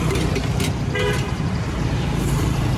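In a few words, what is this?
traffic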